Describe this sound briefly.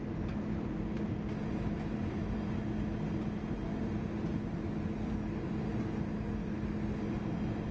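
Airbus A320 cabin noise while descending on approach: the jet engines and the rushing air make a steady, unbroken drone with a constant low hum.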